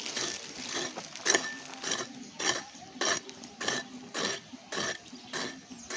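Hand pick chopping into dry, stony soil in a steady rhythm, about two strikes a second, each a short crack with a scrape of dirt and grit; one strike about one and a half seconds in is louder than the rest.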